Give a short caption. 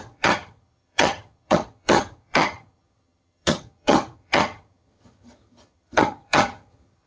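Claw hammer driving nails into a wooden upright.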